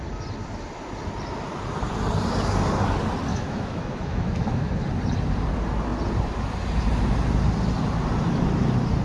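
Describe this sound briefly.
Street traffic noise.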